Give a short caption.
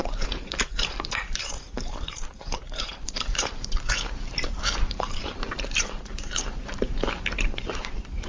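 Close-miked biting and chewing of spicy gluten sheets (la pian latiao), a steady stream of crunches and small mouth clicks.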